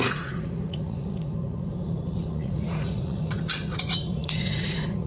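Scattered light clicks and clinks of a spoon against steel kitchen containers while spices are added, most of them in a cluster in the second half, over a steady low hum.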